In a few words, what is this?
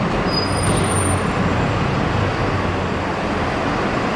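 fire engine siren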